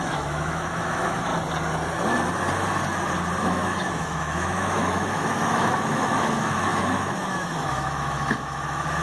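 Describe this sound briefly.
John Deere 700H LGP crawler dozer's diesel engine running.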